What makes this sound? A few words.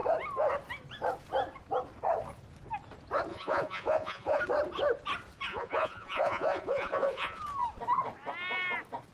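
chicken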